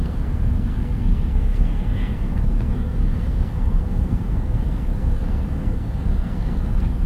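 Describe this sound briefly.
Car driving: a steady low rumble of tyres on the road and the running car.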